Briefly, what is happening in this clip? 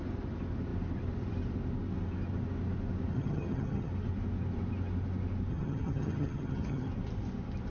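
Steady low drone of a car's engine and road noise inside a taxi's cabin. The deepest part of the hum drops away shortly before the sound cuts off with a click.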